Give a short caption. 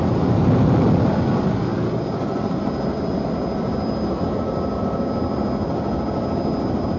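Helicopter cabin noise in flight.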